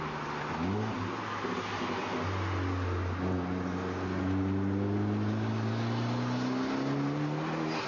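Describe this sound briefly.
Turbocharged Volkswagen Jetta engine pulling hard through the gears.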